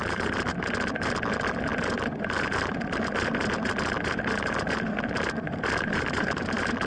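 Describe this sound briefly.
Steady loud road and wind noise from a camera travelling along a street.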